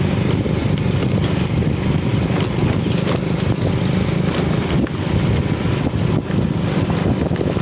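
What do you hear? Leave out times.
Motorcycle riding along at a steady pace, heard from on the bike itself: a constant dense rumble of engine and road noise, jostled by many small jolts.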